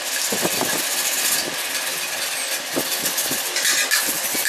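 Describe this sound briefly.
Metal scraper rasping old paint off a steel motorcycle box by hand, in many short, irregular scratchy strokes. A steady hum runs underneath.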